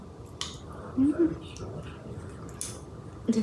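Chopsticks and ramen noodles handled over a small ceramic bowl: two light clicks, with a short hummed vocal sound about a second in.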